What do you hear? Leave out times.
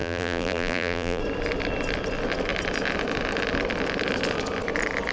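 Electric skateboard rolling fast over pavement.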